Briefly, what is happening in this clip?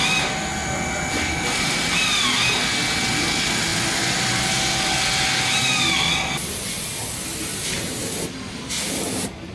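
Spray equipment hissing as undercoating is sprayed onto a vehicle's underside.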